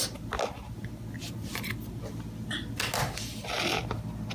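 Handling noise from a phone being set up by hand: fingers rubbing and knocking against the phone close to its microphone, with sharp knocks just after the start, about half a second in and about three seconds in. A steady low hum runs underneath.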